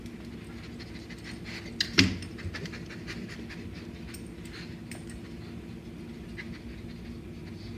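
A beagle panting and sniffing as it searches along a door, over a faint steady low hum, with one sharp knock about one and a half seconds in.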